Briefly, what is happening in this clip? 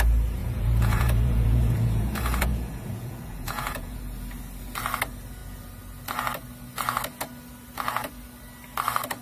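VAG 1551 diagnostic tester's built-in printer printing a list line by line.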